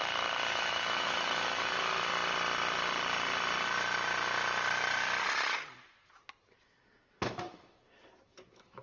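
DeWalt 20V cordless reciprocating saw cutting through the hardened rubber head of a mallet held in a vise, running at a steady speed with a high whine and stopping suddenly about six seconds in. A short knock follows a second or so later.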